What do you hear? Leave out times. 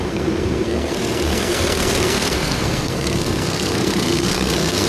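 Several Honda Cadet karts' small single-cylinder four-stroke engines buzzing at racing revs as a pack goes past.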